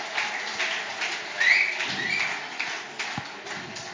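Audience applauding, the clapping thinning out and dying down toward the end.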